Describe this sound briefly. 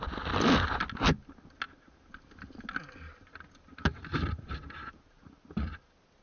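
Tree-climbing gear handled close to the microphone: metal hardware clinking and rope scraping.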